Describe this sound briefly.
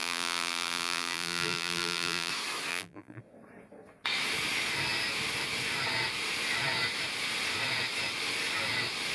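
Angle grinder with a cutting disc running and cutting into a hardened steel file, a steady motor whine whose pitch wavers as the disc bites into the steel.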